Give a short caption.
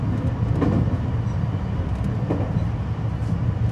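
Onboard running sound of a JR West 225 series 5100 subseries electric train with Toshiba IGBT inverter, heard from inside motor car MoHa 224-5136. A steady low rumble of wheels on rail runs throughout, with occasional knocks from rail joints.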